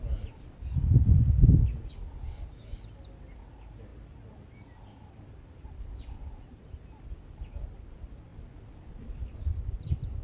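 Bush ambience: a steady high insect drone, with a bird giving quick runs of three or four short, falling high chirps several times. Bursts of low rumbling noise come about half a second in and again near the end.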